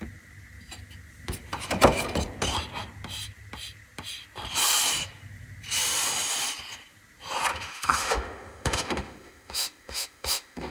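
A sheet of plastic shrink film handled and flexed by hand: scattered crackles and taps, with two longer rustling rubs about four and a half and five and a half seconds in.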